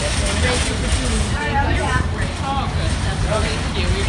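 Indistinct voices of people talking, not close to the microphone, over a steady low outdoor rumble.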